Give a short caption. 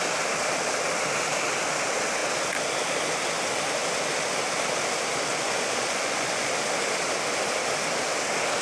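Small waterfall on a mountain stream.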